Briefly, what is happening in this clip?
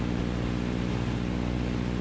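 Radial engine and propeller of an open-cockpit biplane running steadily in cruising flight, heard from on board.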